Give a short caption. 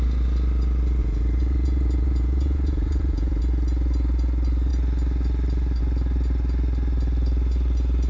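RPS Hawk-X 250 dual-sport motorcycle's single-cylinder engine running steadily at low speed, heard from the rider's seat.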